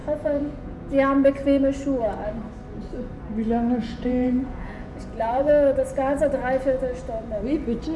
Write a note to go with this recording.
At the box office of the theatre. The sound of the amplified voice of the ticket agent and the voices of customers and other guests in the stone floor theatre entry. soundmap nrw - social ambiences, sonic states and topographic field recordings